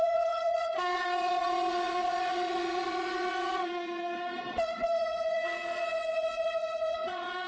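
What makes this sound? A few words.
train horn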